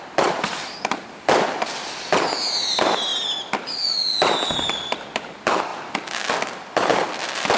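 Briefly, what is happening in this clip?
Fireworks display: a rapid, irregular run of sharp bangs from bursting shells.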